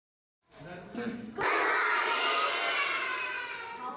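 A large group of young children calling out together in unison, starting after a brief silence and loud from about one and a half seconds in.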